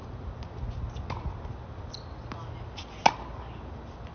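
Tennis ball hits and bounces in a rally on a hard court: light, distant pops about one to three seconds in, then one sharp, loud racket strike about three seconds in. A steady low hum runs underneath.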